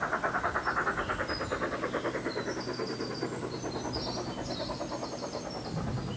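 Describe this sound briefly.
Steam locomotive's rapid, even exhaust beats fading away as the train draws off.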